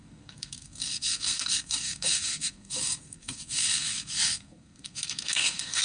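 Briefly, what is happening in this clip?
Snap-off craft knife blade cutting through a small block of modelling foam.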